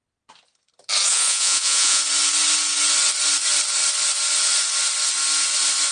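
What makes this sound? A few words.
angle grinder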